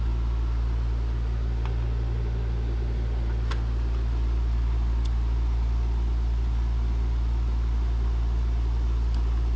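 Carrier heat pump outdoor unit with only its condenser fan motor running, a steady deep hum and rush of air; the compressor is not running. A few light clicks come about three, five and nine seconds in.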